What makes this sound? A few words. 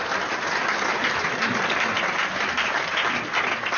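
applause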